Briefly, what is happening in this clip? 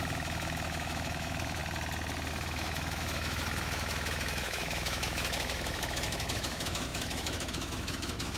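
Engine of a walk-behind tractor reaper running steadily under load as its front cutter bar mows tall palmarosa grass.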